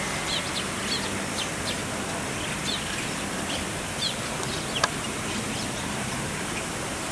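Small birds chirping: short, high, downward-slurred chirps come every half second or so over a steady outdoor hiss. One sharp click sounds about five seconds in.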